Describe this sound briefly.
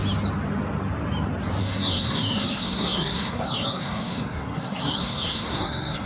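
A flock of many small birds chirping and twittering densely, their quick rising and falling calls overlapping.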